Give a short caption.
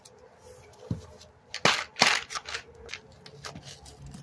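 Tearing and crinkling as a plastic supplement bottle is opened by hand: the shrink band is ripped off and the paper inner seal under the cap is punctured with scissors and torn away, in many short irregular bursts with the rustle of a plastic glove.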